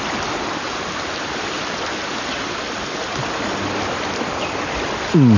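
Fast-flowing forest stream rushing steadily. Near the end a short voice sound slides down in pitch.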